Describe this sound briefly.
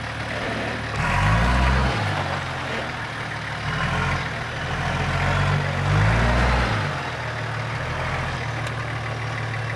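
Nissan GQ Patrol's engine working at low speed off-road, the revs rising several times and dropping back between them as the 4WD crawls up a rutted track.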